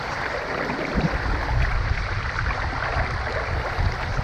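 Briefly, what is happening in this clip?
Creek water flowing in a steady rush, with gusts of wind buffeting the microphone every so often as low rumbles.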